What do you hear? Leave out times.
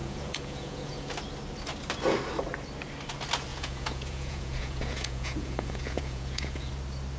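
A steady low drone under scattered sharp clicks and ticks.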